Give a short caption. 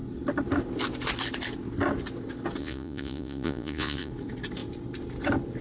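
Bell peppers being pulled apart and cored by hand: faint, crisp snapping and tearing of the pepper flesh, with a few light knocks of pieces set down on a cutting board.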